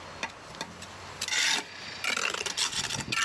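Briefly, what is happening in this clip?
Bricklaying trowel work: a steel trowel scraping and cutting mortar and tapping London bricks down into their bed, heard as an irregular run of short scrapes and knocks.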